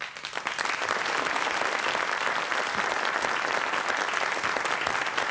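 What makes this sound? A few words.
applause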